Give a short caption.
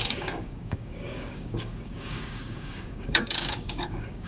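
Timing chain and chain tensioner of a Toyota AZ-series engine being turned over by hand: irregular ratcheting clicks and short rattles as the chain moves and the tensioner ratchets out to set the chain tension.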